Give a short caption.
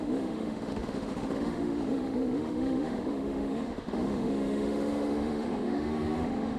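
KTM 250 EXC-F dirt bike's single-cylinder four-stroke engine under way on a trail, its note rising and falling again and again as the throttle is opened and shut.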